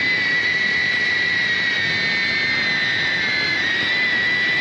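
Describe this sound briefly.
Electric motor and propeller of an FPV wing whining steadily in flight, heard from the onboard camera; the pitch wavers slightly as the throttle changes.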